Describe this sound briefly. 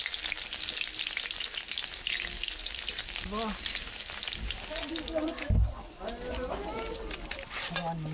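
Crickets trill steadily throughout.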